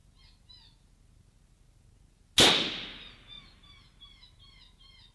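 A single .308 rifle shot from a SIG 716: a sharp crack about two and a half seconds in, echoing away over about a second. A series of short high chirps, about three a second, goes on before and after the shot.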